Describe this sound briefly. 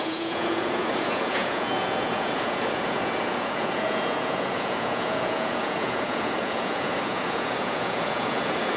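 JR Kyushu 787-series electric train rolling slowly past along a station platform with a steady rumble of wheels on rail.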